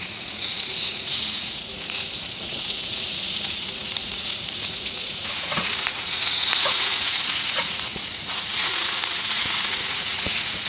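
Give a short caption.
Hanwoo beef steaks (buchaesal, flat-iron cut) sizzling as they sear on a ridged grill pan over a gas burner.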